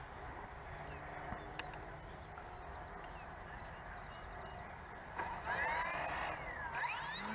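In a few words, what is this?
RC plane motor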